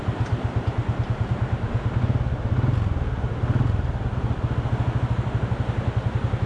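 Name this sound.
engine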